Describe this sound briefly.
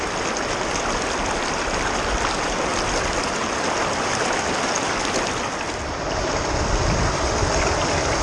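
River rapids rushing over rocks, a steady hiss of running water.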